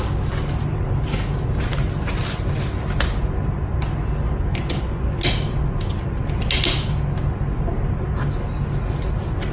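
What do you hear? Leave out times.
Handling noises from a hard-shell keyboard carrying case: scattered rustles, taps and clicks.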